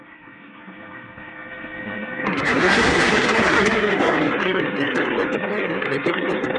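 Maharaja Express luxury train approaching and passing close by at speed: the rumble builds steadily and is loudest about two and a half seconds in as the locomotive goes by, then the coaches' wheels clatter past steadily.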